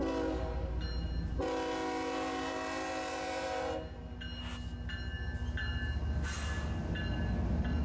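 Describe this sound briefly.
CSX diesel freight locomotive's air horn sounding the grade-crossing signal: long, long, short, long, with the last blast the longest. Under it the approaching locomotive rumbles steadily, and a crossing bell rings faintly.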